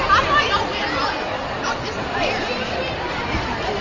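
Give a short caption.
Crowd chatter: many people talking at once, with high-pitched children's voices standing out now and then.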